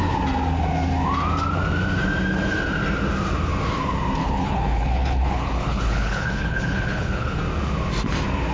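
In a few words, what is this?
siren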